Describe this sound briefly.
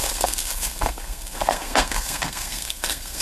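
Clear plastic shrink-wrap torn and crinkled off small cardboard trading-card boxes, in irregular rustling bursts, with a few sharp clicks and knocks as the boxes are handled.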